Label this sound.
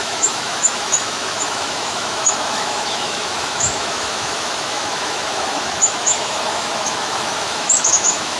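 songbird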